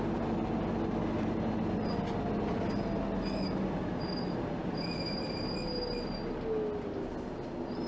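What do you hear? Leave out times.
Interior sound of a 1996 NovaBUS RTS transit bus's Detroit Diesel Series 50 inline-four diesel and Allison V731 automatic transmission. The drivetrain whine rises as the bus pulls away and shifts up through the gears.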